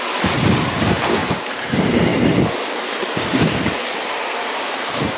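Steady rushing noise with irregular low rumbles coming and going every second or so, like wind and handling noise on the microphone as it is carried.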